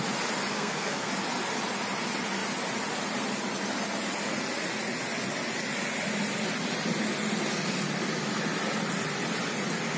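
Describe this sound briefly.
Heavy rain and wind: a loud, steady, even hiss.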